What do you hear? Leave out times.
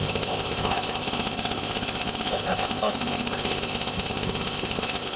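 Small outboard motor idling steadily.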